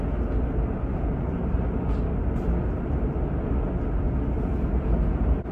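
Steady low background rumble of room noise, with no distinct events.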